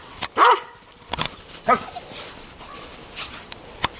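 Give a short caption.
A dog barking.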